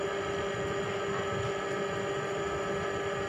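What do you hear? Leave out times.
Drain-cleaning machine running steadily, its spinning spiral cable churning the water in a blocked drain, with a few brief knocks as the cable works. This is the sound of a clogged drain being snaked clear.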